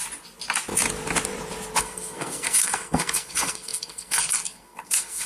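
Scattered light clicks and taps of hands handling a laptop's plastic bottom case.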